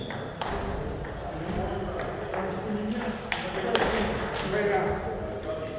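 Celluloid-type table tennis balls clicking sharply off tables and rackets in a reverberant hall, a handful of separate ticks with the loudest in the middle.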